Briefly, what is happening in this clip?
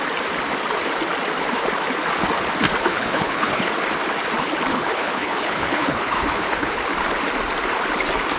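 Creek water running steadily, a continuous rushing flow, with a few brief sharp clicks scattered through it.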